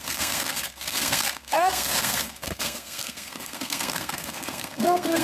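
Crumpled newspaper packing rustling and crinkling as hands dig through it and pull it out of a cardboard box, in a stream of rustles for about five seconds.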